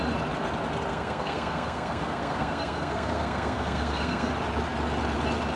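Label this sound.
locomotive bell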